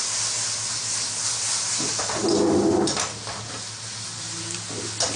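Chili bean paste and Sichuan peppercorns sizzling in hot oil in a wok, with a louder burst of sizzle for under a second about two and a half seconds in and a couple of clicks near the end.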